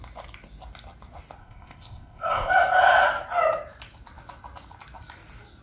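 A rooster crowing once, about two and a half seconds in, over faint clicks and crunches of a baby monkey nibbling cauliflower.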